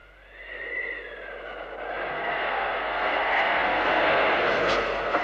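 Wind blowing through a blizzard, building up after a near-silent start, with a faint high whistling tone riding on it.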